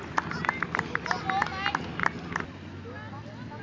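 Distant voices calling out across a junior soccer field, with scattered sharp knocks through the first half. From a little before three seconds in it goes quieter, leaving a low steady hum.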